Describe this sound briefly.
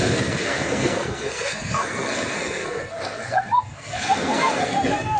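Sea water splashing and sloshing around people playing in the shallows, with voices calling out over it throughout.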